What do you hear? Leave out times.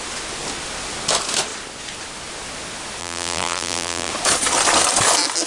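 Rustling and sharp clicks over a steady hiss.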